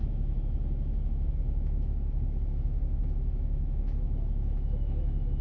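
Bus engine and road noise, a steady low drone with a few faint ticks and rattles.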